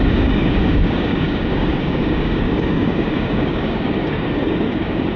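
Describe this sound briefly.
Diesel locomotive hauling a train of empty aggregate hopper wagons passes close by.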